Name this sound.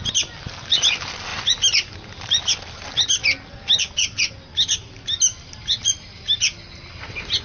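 bulbul chick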